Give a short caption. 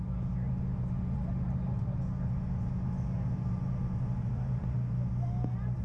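Jet airliner's engines heard from inside the cabin while taxiing: a steady low drone with a deep, even hum.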